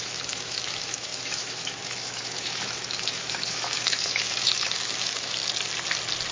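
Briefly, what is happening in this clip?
Flour-coated quail frying breast side down in hot grease in a cast iron chicken fryer: a steady crackling sizzle, with now and then a sharper pop.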